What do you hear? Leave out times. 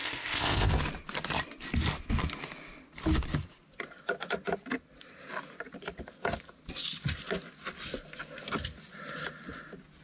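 Handling and work noises: irregular knocks and clatters.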